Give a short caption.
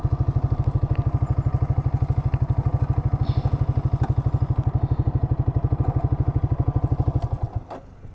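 Yamaha R15 sport motorcycle's single-cylinder four-stroke engine running at low speed while the bike is ridden slowly.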